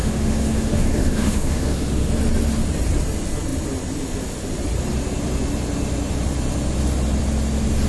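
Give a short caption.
A Heuliez GX337 city bus on the move, heard from inside: its Iveco Tector 7 six-cylinder 6.7-litre diesel runs under way, with road noise. A low steady hum drops in and out several times.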